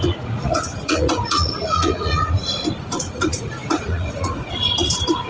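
Pigeon pecking rice and seeds from a shallow metal pan: light, irregular clicks of its beak on the grain and the pan.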